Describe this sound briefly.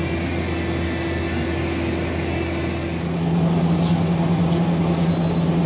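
Okuma LB4000 EX CNC lathe running with a steady machine hum.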